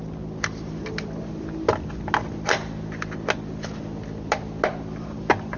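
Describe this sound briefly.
Small pocket screwdriver prying at the plastic housing of an airbag clock spring and its wiring-harness connector: scattered sharp plastic clicks and taps.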